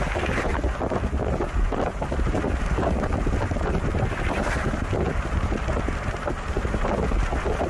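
Wind buffeting the microphone over the steady low rumble of a car driving along a road.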